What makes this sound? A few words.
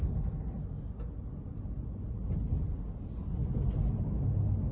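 vehicle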